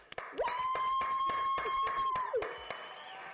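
A few hand claps in quick succession with a woman's long, high, excited cry held steady for about two seconds. It begins just as a drawn-out word ends.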